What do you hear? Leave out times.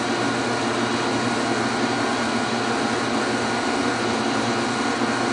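Steady hum and whine of an electric motor running at constant speed, with no change in pitch or level.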